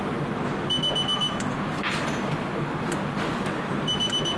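Daytech restaurant pager's buzzer giving two quick runs of rapid high-pitched beeps, about three seconds apart, as its red power button is long-pressed to switch it on or off. A soft click comes between them.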